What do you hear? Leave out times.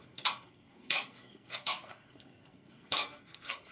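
Scattered metallic clicks, taps and clinks of hand-tool work on an air conditioner's electrical terminal block, as wires are fitted and terminal screws tightened.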